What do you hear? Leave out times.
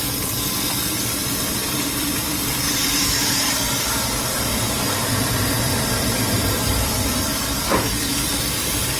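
Kitchen mixer tap running a steady stream of water into a stainless steel sink.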